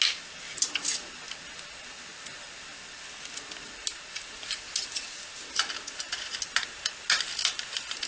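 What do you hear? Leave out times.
Irregular light clicks and ticks of a small screwdriver and wires being handled at a circuit board's screw terminal block, as fan leads are fastened in. The clicks come in scattered clusters.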